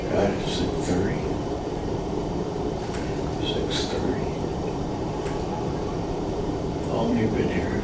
Man briefly emerges from anesthesia, Memorial Hermann Hospital, Houston, Texas
My father sleeps after an operation; snores, wakes up, says some stuff, falls asleep and snores some more. Whirring machines, people talking...
Tascam DR100 MK-2 internal cardioids
TX, USA, July 2012